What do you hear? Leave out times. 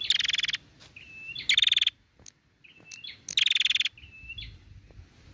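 Female prenjak, a grey, rufous-faced ashy tailorbird, calling over and over.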